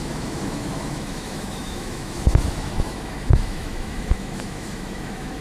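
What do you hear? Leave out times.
Laser cutting machine running with a steady mechanical whir as its head travels over the sheet.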